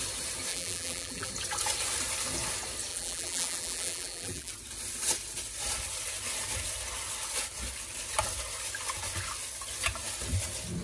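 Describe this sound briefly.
Kitchen tap running into a glass bowl in a stainless steel sink while raw chicken breasts are rinsed and rubbed by gloved hands.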